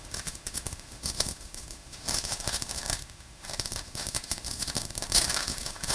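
Foil wrapper of a Donruss Optic baseball card pack crinkling and tearing as it is ripped open by hand, in several crackly bursts.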